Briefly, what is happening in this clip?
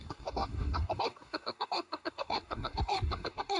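Caged chukar partridge calling.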